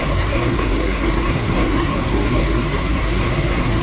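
Steady background hum and hiss with a few faint steady tones, unchanging throughout.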